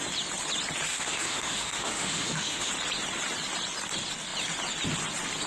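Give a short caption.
Dense, continuous chorus of peeping from a large flock of newly arrived chicks, many high calls overlapping at a steady level.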